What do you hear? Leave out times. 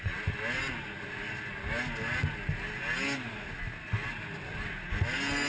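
2006 Ski-Doo MXZ X 440 snowmobile's two-stroke engine racing, its pitch rising and falling over and over as the throttle works over the bumps.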